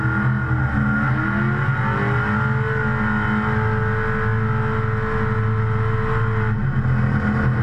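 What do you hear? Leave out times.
Nissan 350Z's swapped-in 6.0-litre LS2 V8, heard from inside the cabin while drifting.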